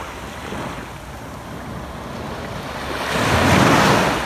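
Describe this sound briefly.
Ocean surf washing onto the beach.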